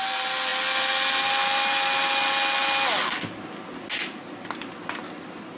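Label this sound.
cordless screwdriver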